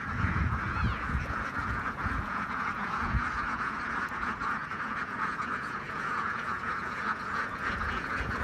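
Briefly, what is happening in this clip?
A large flock of domestic ducks quacking all together in a dense, continuous chorus.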